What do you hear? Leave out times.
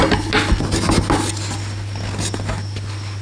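A thin spatula scraping around the inside wall of an aluminium cake pan, a quick run of scratchy strokes that loosens the baked chocolate cake from the pan.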